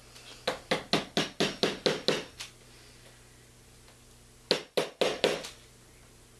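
Small hammer tapping push pins into cork roadbed to hold model railroad track: a quick run of about eight light strikes, about four a second, then after a pause four more.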